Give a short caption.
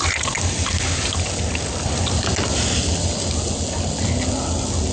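Close-up eating sounds: chewing grilled clams, with frequent light clicks of chopsticks and a spoon against clam shells and the wire grill, over a steady hiss and a low hum.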